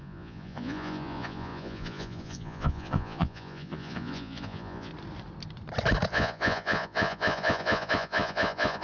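Airsoft rifle firing a steady string of shots, about five or six a second, starting about five and a half seconds in. Before that, a few isolated clicks.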